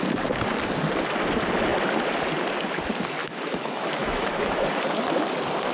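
Steady rain and rushing river water making an even hiss. A few light knocks come near the start, and there is one sharp click about three and a half seconds in.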